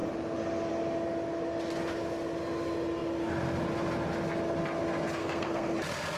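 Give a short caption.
A Bobcat T770 compact track loader runs under load while its high-flow hydraulic direct-drive brush mower spins, cutting and mulching brush and saplings.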